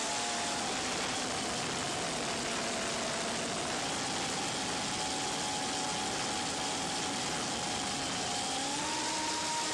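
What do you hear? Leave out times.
GEPRC Cinequeen cinewhoop FPV quadcopter's brushless motors and ducted propellers, recorded from the camera on board: a loud, steady buzzing whine over a hiss of rushing air.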